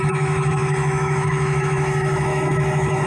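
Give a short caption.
Boat engine running at a steady drone, with water rushing and wind noise.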